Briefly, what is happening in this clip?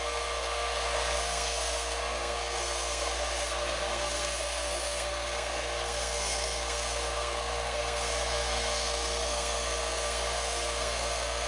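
Small benchtop belt sander running steadily.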